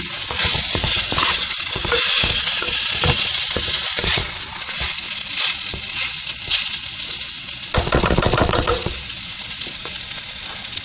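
Basmati rice frying in oil in a pot, sizzling steadily as a spatula stirs and scrapes through it in short strokes. About eight seconds in, a quick rattling clatter lasts about a second and is the loudest sound, after which the sizzle carries on more softly.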